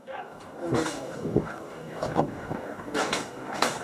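Footsteps crunching on gravel, with a few irregular sharp clicks; the last two, near the end, are the loudest.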